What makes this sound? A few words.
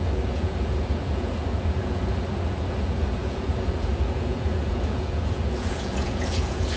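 knife chopping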